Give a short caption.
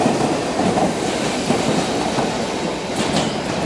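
R68A subway train standing at the platform with a steady hum.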